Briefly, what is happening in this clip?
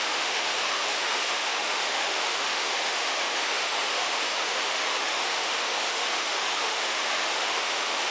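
Steady rush of flowing water, an even hiss with little low end.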